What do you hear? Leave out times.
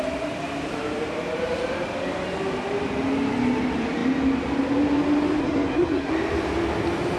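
Electric train running close by.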